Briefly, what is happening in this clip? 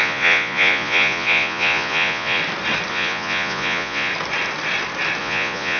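Three-rail O gauge model trains running on track.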